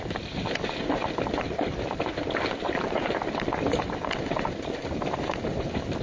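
Bicycle running downhill over a loose, stony track: tyres crunching on gravel and the frame rattling, heard as a stream of small irregular clicks and knocks, with a sharper knock about four seconds in.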